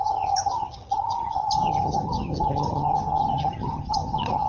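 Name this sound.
bird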